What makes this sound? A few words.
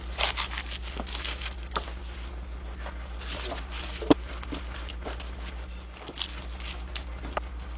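plastic wrap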